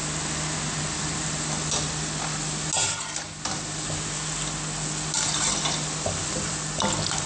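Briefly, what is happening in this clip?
Bread balls deep-frying in hot oil at about 170–180 °C, a steady sizzle and bubbling.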